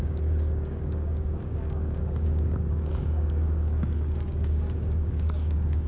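Fishing boat's engine running with a steady low drone and an even hum, with faint scattered clicks over it.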